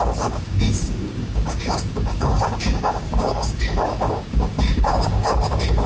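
Felt-tip pen writing on paper: faint, quick scratching strokes, one short stroke after another as letters are written out by hand.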